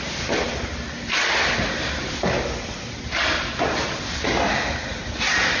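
Soft thuds of trainers landing on a rubber floor mat during Spider-Man climbs, each foot stepping up beside the hand in turn. About seven thuds come roughly a second apart, and the one about one and a half seconds in is the loudest.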